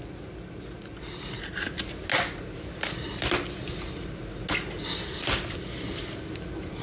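Baseball cards and a clear plastic card sleeve being handled: a handful of short, sharp clicks and snaps between about two and five seconds in, over a low steady hum.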